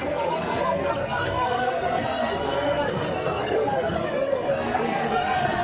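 A dense crowd's many voices talking and calling out at once, close around the microphone.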